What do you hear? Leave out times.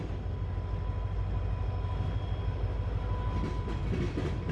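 Cars of a Norfolk Southern local freight train rolling over the rails, their wheels clacking steadily.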